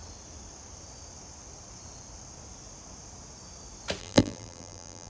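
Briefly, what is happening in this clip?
A horsebow shot with a full-carbon arrow.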